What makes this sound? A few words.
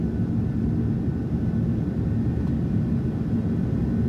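jet airliner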